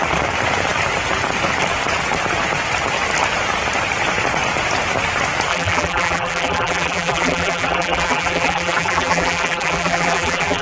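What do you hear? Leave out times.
Steady rain falling on the broad leaves of a tree canopy: an even hiss with faint scattered drop ticks.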